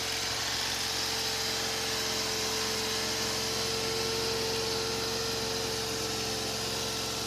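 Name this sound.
skid steer engine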